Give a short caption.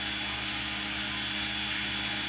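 Pressure washer running steadily: a constant motor-pump hum under the hiss of the high-pressure water jet blasting mould and grime off corrugated roof sheets.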